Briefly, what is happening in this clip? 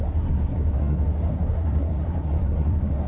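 Isuzu Gala III coach's 12PE1 V12 diesel engine running at a steady, unchanging speed, heard from on board the bus. A deep, even drone.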